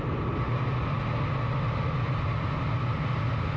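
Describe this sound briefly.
A heavy engine running steadily.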